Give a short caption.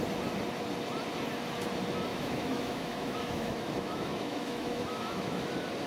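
Diesel locomotive engine running steadily, a constant low hum with a steady tone, typical of a Class 66's EMD two-stroke engine.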